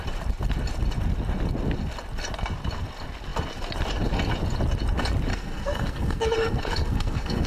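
Raleigh Ascent mountain bike ridden over a rough, sandy, stony dirt road: a steady low rumble of tyre and wind noise, with frequent rattles and knocks. A short pitched cry sounds about six seconds in.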